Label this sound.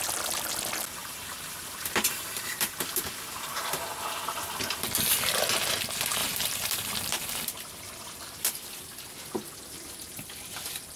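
simmering curry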